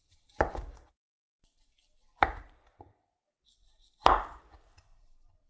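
Chef's knife pushing down through a block of mozzarella cheese and knocking on a wooden cutting board: three cuts, a little under two seconds apart.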